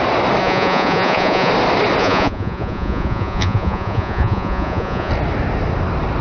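Rushing river rapids: a steady hiss of white water that cuts off suddenly about two seconds in, giving way to a quieter low rumble of flowing water and wind on the microphone, with a few faint ticks.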